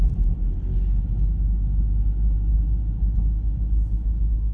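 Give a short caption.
A car being driven, heard from inside the cabin: a steady low rumble of engine and road noise.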